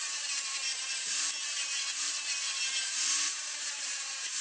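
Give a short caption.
Angle grinder with an abrasive disc grinding down weld beads on a welded-in steel patch panel.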